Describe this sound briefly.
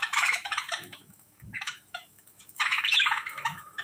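A flock of budgerigars feeding on seed: faint scattered clicks and pecks, broken by a few short bursts of harsh chatter.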